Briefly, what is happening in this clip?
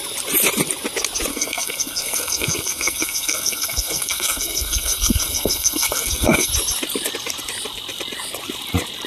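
Insects trilling in the surrounding forest.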